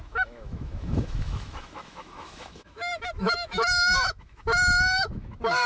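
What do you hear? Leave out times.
Goose honks, most likely blown on a hunter's goose call close by.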